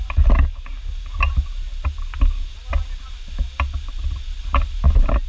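Footsteps on a rocky dirt trail strewn with leaves: irregular crunches and knocks, heaviest about half a second in and again about five seconds in, over a steady low rumble on the microphone.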